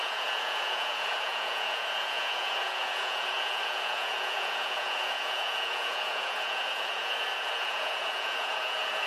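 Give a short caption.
Steady roar of a large stadium crowd shouting and cheering. It starts abruptly and holds at a constant level throughout.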